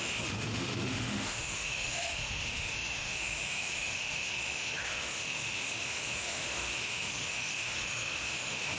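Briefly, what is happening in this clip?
Pressure washer spraying.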